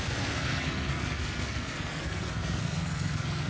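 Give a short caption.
Street traffic: car and motorbike engines running.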